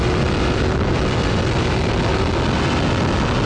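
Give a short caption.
Stadium Super Truck race engines running at speed, a steady engine drone throughout.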